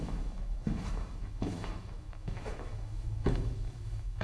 120807 Footsteps up stone stairs, slow, boots, echo, Aarhus
Slow, echoey footsteps on stone steps. Sony M10. 2012.
boots, footsteps, stairs, walking